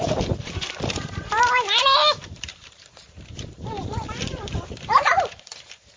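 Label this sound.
animal call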